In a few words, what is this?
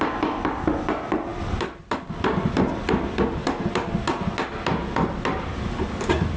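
hammer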